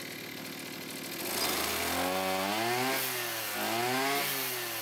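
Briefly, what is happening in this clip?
Maruyama AD26AS 26 cc two-stroke brush cutter engine running smoothly at idle.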